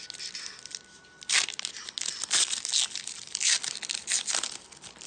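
A trading card pack's wrapper being torn open and crinkled by hand, in several short sharp rips and rustles.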